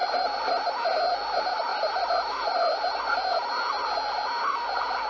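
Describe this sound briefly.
AM radio static being tuned.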